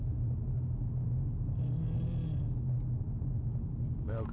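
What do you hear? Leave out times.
Car heard from inside the cabin: a steady low rumble of engine and road noise while driving.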